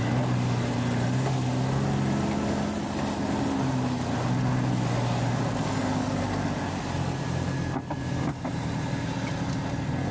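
Jeep Wrangler engine running at low speed, heard from inside the cab as a steady drone that rises and falls a little. Two sharp knocks about half a second apart come about three-quarters of the way through.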